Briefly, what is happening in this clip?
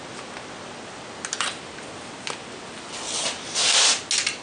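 A torque wrench and socket being handled and fitted onto a connecting rod cap bolt in an MGB engine block: scattered light metal clicks and a few short scraping rustles.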